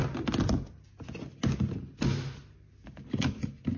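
A clear plastic storage box being handled, with about half a dozen sharp knocks and clacks of the plastic.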